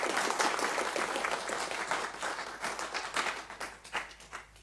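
An audience applauding, the clapping thinning out and dying away about four and a half seconds in.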